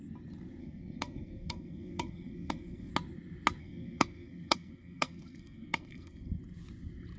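Claw hammer driving a wooden stake into the canal bed, about ten sharp blows at roughly two a second that stop about five and a half seconds in.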